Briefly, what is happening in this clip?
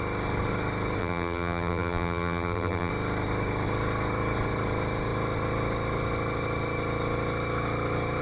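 Engine of an 80cc two-stroke motorized-bicycle kit running as the bike rides along.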